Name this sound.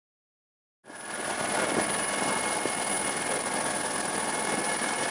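helicopter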